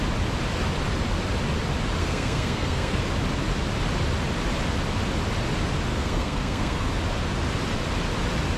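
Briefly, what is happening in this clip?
Whitewater of a mountain river cascade rushing steadily over boulders, a dense, even wash of water noise.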